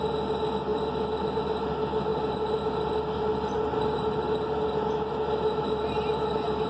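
SEPTA New Flyer D40LF diesel transit bus heard from inside the cabin while cruising at speed: a steady drivetrain drone with a strong constant whine over road and tyre noise.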